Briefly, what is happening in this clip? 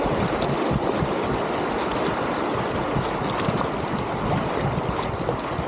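Shallow river rapids rushing and splashing over stones close to a packraft at water level, with wind buffeting the microphone.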